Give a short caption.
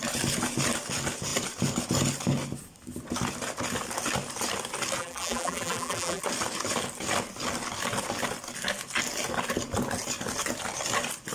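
A sieve shaken over a bowl, giving soft quick regular taps as flour falls through.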